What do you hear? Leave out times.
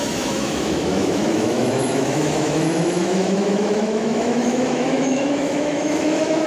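Metro train's traction motors whining as it pulls out of the station.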